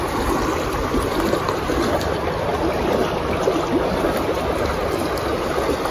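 A small mountain stream running steadily over a shallow gravel and rock riffle.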